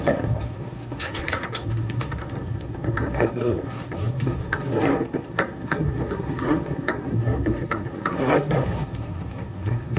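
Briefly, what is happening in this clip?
Grooming shears snipping a dog's coat in short runs of quick clicks.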